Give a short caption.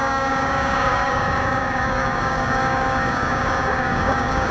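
Walkera Scout X4 quadcopter's electric motors and propellers whining steadily in flight, heard from its own onboard camera, several pitches wavering slightly as the motors adjust. A rough low wind noise runs underneath.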